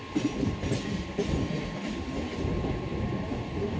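Indian Railways passenger coaches rolling past on the track: a steady rumble of wheels on rails, with a few sharp clacks over the rail joints in the first second or so.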